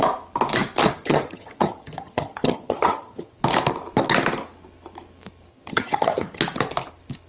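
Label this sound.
stacking cups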